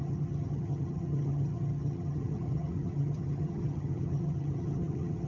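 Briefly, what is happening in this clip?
Mercedes-Benz Actros 1853 truck driving at a steady cruise on the motorway with an empty semi-trailer: an even, deep engine drone mixed with road and tyre noise, with a thin steady high whine over it.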